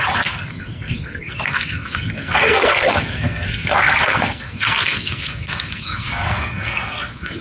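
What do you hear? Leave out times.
Shallow pond water trickling and sloshing as someone wades with a hand net.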